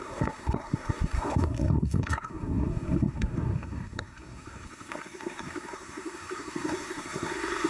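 Underwater sound picked up by a submerged camera. Several sharp clicks and knocks come in the first couple of seconds, then a short bubbling rush about two seconds in and two more clicks, before it settles into a faint steady underwater hum.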